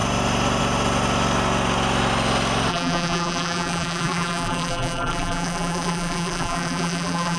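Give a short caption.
John Deere LX188 lawn tractor's Kawasaki engine running steadily, now fed by a new fuel pump and fuel line.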